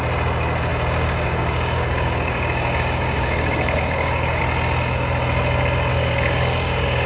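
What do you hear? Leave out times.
Massey Ferguson 254 Dynatrack tractor's diesel engine running steadily under load as it drives a rotavator through flooded paddy-field mud.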